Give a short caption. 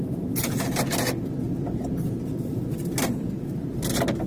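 Steady low hum with frequent short knocks, clicks and scrapes of hand work on the wooden wall framing.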